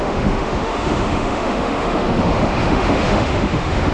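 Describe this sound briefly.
Ocean surf breaking and washing up the beach in a steady roar, with wind rumbling on the microphone.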